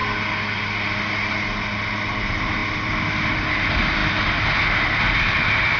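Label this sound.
jet ski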